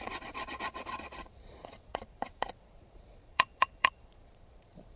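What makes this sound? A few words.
knife blade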